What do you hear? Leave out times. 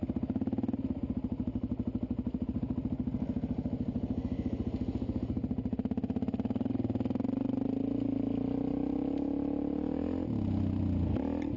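Dirt bike engine running under load on a rough trail, heard close up from a helmet camera.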